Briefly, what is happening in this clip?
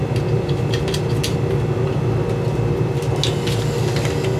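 Light, irregular clicks and taps of small objects being handled, over a steady low hum.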